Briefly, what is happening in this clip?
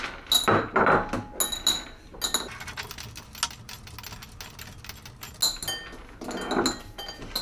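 Candy conversation hearts clicking and clinking against small bowls as they are picked out by hand and counted.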